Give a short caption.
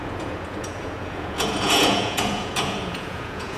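Metal parts of a wheel balancer's motorcycle adapter being handled and fitted on the balancer shaft.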